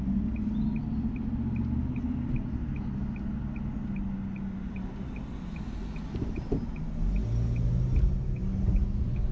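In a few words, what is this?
car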